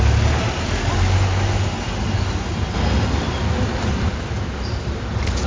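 Steady low rumble of a vehicle's engine and road noise, heard from inside the moving vehicle, with city street traffic around it.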